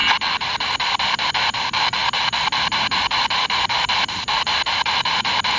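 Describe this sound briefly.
Spirit box sweeping through radio frequencies.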